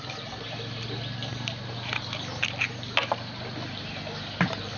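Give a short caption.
Knife chopping green onions on a wooden chopping board.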